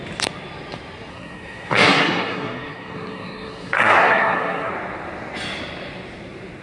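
Sharp drill impacts from a ceremonial honour guard. Two loud strikes about two seconds apart each echo and die away slowly, with lighter clicks between them and another strike near the end.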